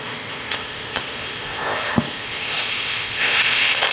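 Handling noise from a laptop and a USB cable: a few light taps, a dull knock about two seconds in, then a brief rustle ending in a quick cluster of sharp clicks near the end.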